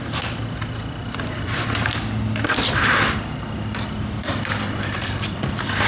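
Scattered clicks and a scrape as a poster frame's thin edge strip is handled and fitted onto the edge of the glass and backing, with one sharp click about two-thirds of the way through.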